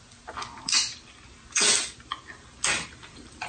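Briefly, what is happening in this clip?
A person eating a taco: a few separate wet mouth smacks and lip sounds.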